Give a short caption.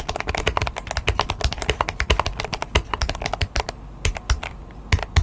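Fast, continuous typing on a GMMK Pro mechanical keyboard with a polycarbonate plate, Feker Holy Panda tactile switches and Akko Carbon Cherry-profile keycaps, broken by a few brief pauses. The board has been worked on to get rid of ping.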